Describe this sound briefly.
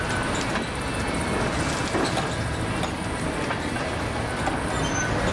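Heavy tracked log loader working: steady engine noise with short high metallic squeals from its tracks and swing, and a few knocks.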